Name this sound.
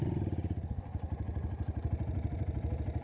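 motorcycle engine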